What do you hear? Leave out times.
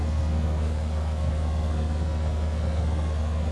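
Light aircraft's piston engine droning steadily, heard from inside the cabin in flight.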